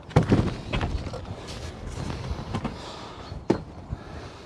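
Timber polytunnel door being taken off its frame: a series of separate wooden knocks and clunks, spread irregularly through a few seconds.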